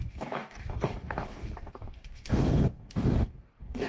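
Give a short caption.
A hand rubbing and pressing a sheet of paper flat over wet spray paint: papery rustling and scuffing, with a few dull thumps of handling.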